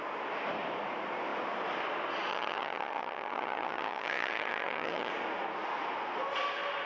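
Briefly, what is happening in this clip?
Ice hockey rink during play: a steady wash of crowd noise blended with skates and sticks on the ice.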